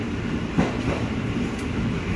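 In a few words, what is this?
electric train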